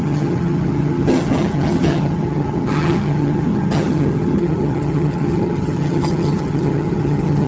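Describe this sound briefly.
A steady low rumble with a faint steady hum runs throughout. Over it, a slotted metal spoon stirring popped popcorn in a metal pan makes a few light clicks and scrapes.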